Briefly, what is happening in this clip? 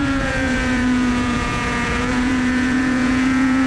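Sport motorcycle engine heard from onboard at track speed, with heavy wind rush on the microphone.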